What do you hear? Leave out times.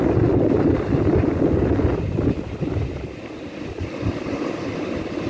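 Surf breaking and washing up a sandy beach, with wind buffeting the microphone.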